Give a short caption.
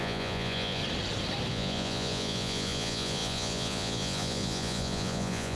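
Carbon dioxide hissing into a bottle of cold-brewed tea as it is carbonated in a carbonating device.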